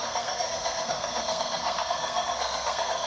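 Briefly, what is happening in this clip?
HO scale model of Pere Marquette 1225, a 2-8-4 Berkshire steam locomotive, running along the track: a steady mechanical running sound with a fast, even pulsing.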